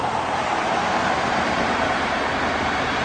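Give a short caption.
Empty open box wagons of a stone train run past with a dense rattle and knocking. After a sudden cut, a GB Railfreight Class 66 diesel locomotive approaches slowly with flat wagons. Its engine grows steadily louder over a rumble of wheels, with a thin high squeal from the wheels.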